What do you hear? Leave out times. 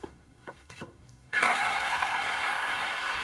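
A few light knocks of a wooden board against the greenhouse's timber frame.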